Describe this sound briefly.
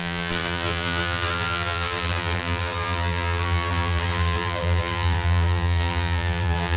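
Predator 670 V-twin engine of a home-built golf-car limo running at a steady, low speed as it drives, with a faint higher whine that slowly rises and falls in pitch.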